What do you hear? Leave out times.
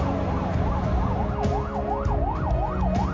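Emergency vehicle siren sounding.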